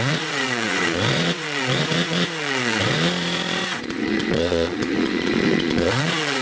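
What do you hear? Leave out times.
Husqvarna 272XP two-stroke chainsaw being pull-started: a few short pulls of the recoil starter cord.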